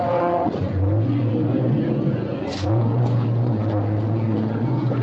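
A beater race car's engine running hard under throttle, heard from inside the cabin. Its steady pitch drops out briefly twice as the throttle is lifted and reapplied. There is a sharp knock about two seconds in.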